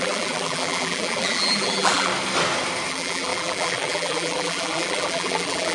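Steady, loud machine-like rushing noise, with a short crinkle of a plastic supplement bag being handled about one and a half seconds in.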